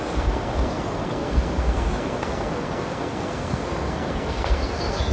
Forest atmosphere with birds in the background
This sound recording i made during a little walk in the forest
ambiance, ambient, Forest